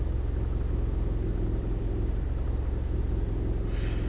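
Steady low background hum and rumble, even throughout, with no distinct events.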